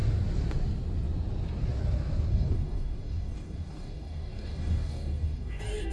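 Twin-engine jet airliner climbing overhead, a low steady rumble. About five and a half seconds in, a vehicle horn sounds for about a second and a half with short breaks.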